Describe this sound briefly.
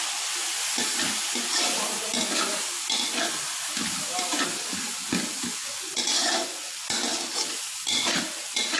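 Onions and powdered spices sizzling in hot oil in a metal kadai, stirred and scraped around the pan with a metal spatula in quick, irregular strokes: the masala is being fried.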